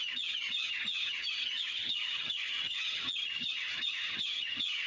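Barred rail (tikling) calling: a loud, fast run of short repeated notes, several a second, without a break.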